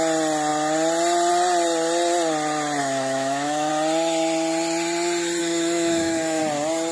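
Two-stroke chainsaw running at high revs while cutting a felled fir log. Its pitch sags for about a second around the middle as the chain bogs down in the cut, then picks back up.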